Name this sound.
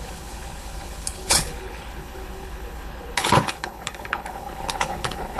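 knife chopping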